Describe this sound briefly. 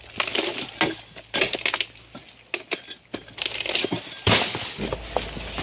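Oil palm harvesting chisel (dodos) on a long pole, jabbed into the fibrous frond bases of an oil palm: sharp chopping and splitting strikes on wood.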